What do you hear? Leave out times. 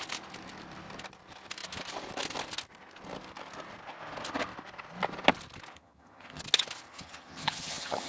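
An abrasive scouring pad scrubbed by hand over a weathered wooden tabletop, in irregular rasping strokes with short pauses. A few sharp clicks fall among the strokes.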